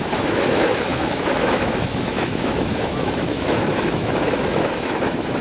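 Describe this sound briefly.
Steady rushing noise of a snowboard sliding down a groomed run, its base and edges scraping over packed snow, mixed with wind buffeting the microphone.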